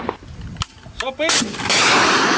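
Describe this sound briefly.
Launch of an anti-tank guided missile from a tripod-mounted launcher.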